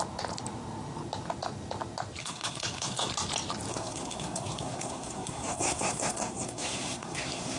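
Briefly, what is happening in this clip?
Close-up skincare handling sounds.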